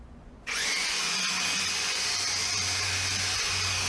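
Makita handheld narrow belt sander switched on about a second in, then running steadily with a high whine, unloaded and held in the air.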